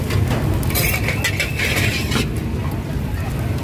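Metal ladle scraping and clinking against a steel wok, a few sharp clinks and a short scrape about one to two seconds in, over a steady low background rumble.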